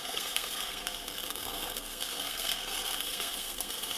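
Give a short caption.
Stick (MMA) welding arc from an Intensiv WSME 200 inverter welder running a 2 mm electrode at 68 amps.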